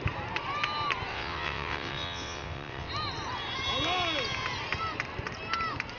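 Indoor volleyball play in a large arena hall: volleyballs being struck and bouncing in many separate knocks, sneakers squeaking on the court, over a steady murmur of spectators' voices.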